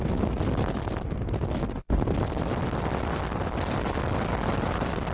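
Steady rush of wind and road noise from a moving car, with heavy low wind buffeting on the microphone. It breaks off for an instant about one and a half seconds in.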